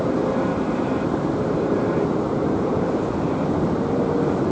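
A steady low drone with a faint, wavering hum and no sudden sounds.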